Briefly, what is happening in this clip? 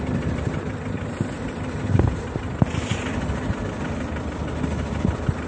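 A vehicle's engine idling steadily.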